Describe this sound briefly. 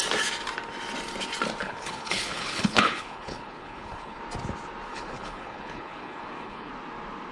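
Packaging being handled: plastic bags and wrapping paper rustling and crinkling.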